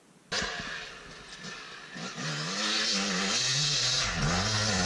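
Yamaha YZ250 two-stroke single-cylinder dirt bike engine, cutting in suddenly about half a second in and then revving up and down repeatedly as the rider accelerates toward the jump, growing louder as the bike comes closer.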